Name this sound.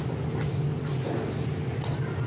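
scissors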